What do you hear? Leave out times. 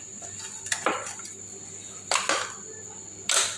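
Electric waffle maker's plastic lid being lowered and latched shut: a few sharp clicks and knocks.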